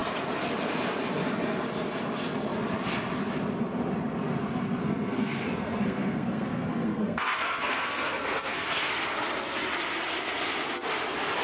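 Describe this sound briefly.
Jet noise from the Red Arrows' BAE Hawk T1 jets flying a formation display overhead, a continuous loud rush.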